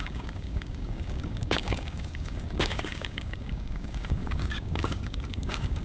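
Split firewood knocking and cracking as the logs are shoved with a boot and shifted onto a burning campfire. A handful of sharp cracks come a second or so apart over a steady low rumble.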